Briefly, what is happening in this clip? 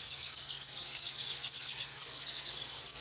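A flock of white-eyes (pleci) twittering together: dense, overlapping high-pitched chirps that never stop.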